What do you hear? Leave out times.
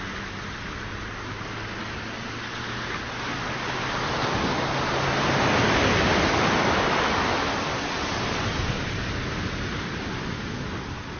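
Ocean waves breaking and washing up the beach.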